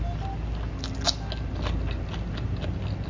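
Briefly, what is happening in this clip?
Close-up eating sounds: chewing fried chicken and rice with sharp wet clicks and smacks from the mouth.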